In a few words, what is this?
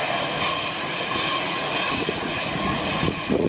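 aircraft engine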